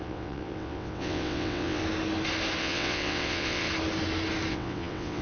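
Rushing air from a blower comes on about a second in, grows louder and brighter for about a second and a half in the middle, then drops back and cuts off near the end. A steady low hum runs under it.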